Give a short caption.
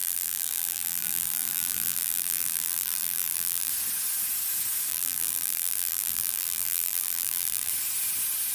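CNC machining center milling an aluminium plate with a small end mill, ramping down into the cut, under a steady hiss of coolant mist spraying at the tool. A low machine hum runs beneath it.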